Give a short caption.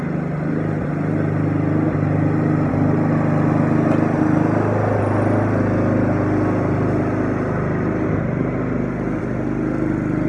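Walk-behind gas lawn mower engine running steadily under cutting load.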